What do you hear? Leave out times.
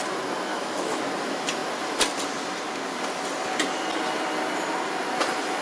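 Car-factory assembly-line machinery running steadily, with about five sharp clicks and clanks from an industrial robot's pneumatic gripper tooling as it fits a cockpit module into a car body.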